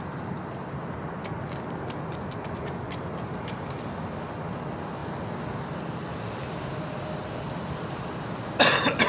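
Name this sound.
ambient noise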